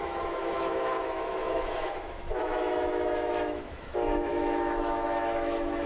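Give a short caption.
Amtrak passenger train's air horn sounding the grade-crossing signal as the train passes: two long blasts, a short one.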